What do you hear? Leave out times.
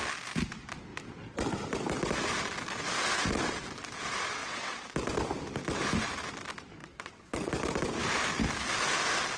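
Fireworks display.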